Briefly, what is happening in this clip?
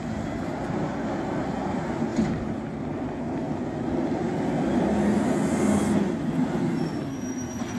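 Autocar ACX Xpeditor garbage truck with an Amrep automated side loader working the street.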